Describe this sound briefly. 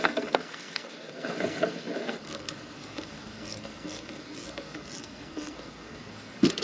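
Electrical wires and pull rope being hand-pulled up through a short conduit run.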